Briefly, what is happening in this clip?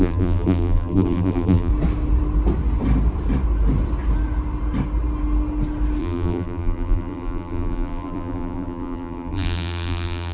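Interior of an MF77 Paris metro train running on the rails: a steady low rumble and hum with clicking wheel clatter, easing off as the train slows into a station.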